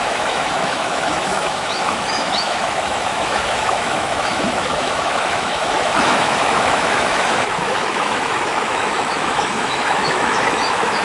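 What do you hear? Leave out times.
Steady rush of flowing river water.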